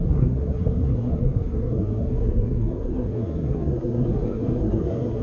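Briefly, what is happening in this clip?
Steady wind buffeting the microphone over the rumble of a mountain bike rolling along at speed.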